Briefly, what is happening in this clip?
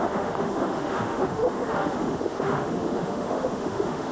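Crowd murmur: many voices talking at once, none of them clear, as a steady babble.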